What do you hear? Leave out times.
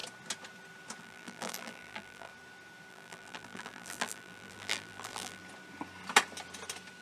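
Scattered light clicks and small knocks of wires, connectors and small parts being handled inside an opened show laser, over a faint steady whine.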